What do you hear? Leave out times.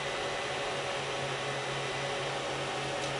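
Creality CR-10 3D printer running as a print starts: its cooling fans make a steady whirr. Its stepper motors drive the printhead along the gantry.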